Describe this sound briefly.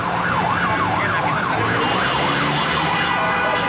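Emergency vehicle sirens sounding, at times with a rapid wavering tone, over voices and a steady low hum.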